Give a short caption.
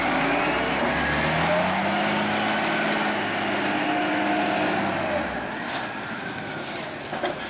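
Iveco Acco side-loader garbage truck at a bin pickup: the diesel engine revs up as the hydraulic arm lifts and empties the bin.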